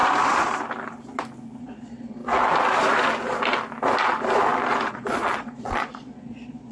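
Rehydrated popcorn kernels poured from a metal colander into a plastic tray, a rushing patter that fades away over the first second. A few seconds in, a hand sweeps the damp kernels across the tray with a scraping rustle, followed by scattered clicks of kernels being pushed about.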